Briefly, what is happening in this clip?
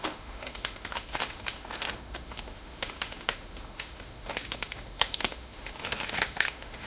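Plastic film snack sachet being torn open and handled, crinkling with many irregular sharp clicks and crackles.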